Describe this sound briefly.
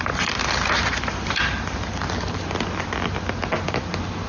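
Handling of a CD case and its packaging: irregular light plastic clicks and taps mixed with short crinkling rustles, coming in clusters with pauses between them.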